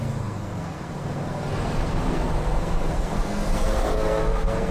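Cars driving on a road, engines running with tyre noise, growing louder about two seconds in.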